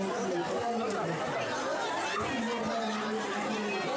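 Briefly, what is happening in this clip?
A man speaking continuously into a handheld microphone, with the chatter of the surrounding crowd.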